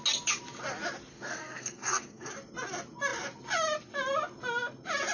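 Baby macaque crying: a loud shriek at the start, then a string of short, high-pitched whimpering cries, about two a second.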